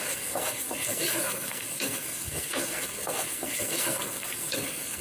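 A wooden spatula stirring and scraping thick, sizzling masala in an aluminium pressure cooker, its strokes clacking against the pot every half second or so over the frying hiss. The onion-tomato masala is being fried down to a thick paste.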